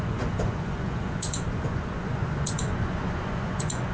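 Computer mouse clicking, three quick double clicks about a second apart, faint over a low steady hum.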